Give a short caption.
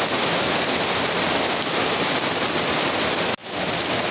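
Heavy monsoon downpour: a dense, steady hiss of rain.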